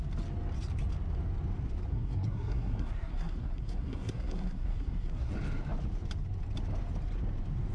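Lada Zhiguli's four-cylinder engine running hard and its tyres working a snowy, rutted dirt track, heard inside the cabin as a loud, steady low rumble. Scattered sharp clicks and knocks come through from about three to seven seconds in.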